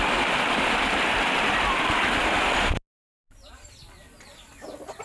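Steady rushing of a shallow, clear river stream. It cuts off abruptly about three seconds in, and after a brief silence only a quiet, fading background remains.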